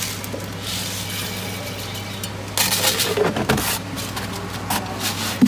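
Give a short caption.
Small wood fire hissing and crackling under an aluminium cooking pot, with a few sharp knocks and clinks of metal kitchenware.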